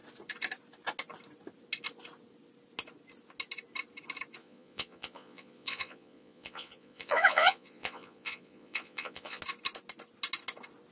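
Torque wrench ratcheting in short runs of clicks while clutch pressure plate bolts are tightened to 20 ft-lb in a cross pattern, with metallic clinks of the socket being fitted from bolt to bolt. A longer, rougher rattle comes about two-thirds of the way in.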